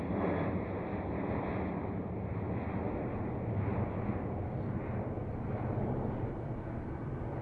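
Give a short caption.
Airliner engines running steadily as aircraft taxi, a continuous rushing noise with a low steady hum.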